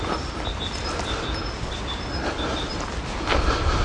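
Walking ambience: a low rumble of wind on the microphone that swells near the end, a bird chirping in short, repeated high notes, and faint footsteps on a gravel path.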